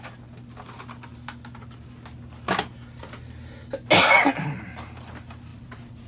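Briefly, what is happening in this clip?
Cardboard boxes holding model train cars being handled and set down on a cloth-covered table: scattered light knocks and taps.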